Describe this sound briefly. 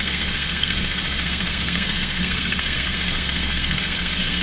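Aircraft engines heard from inside the cockpit in flight: a loud, unchanging drone with a deep hum and a set of steady higher tones over it.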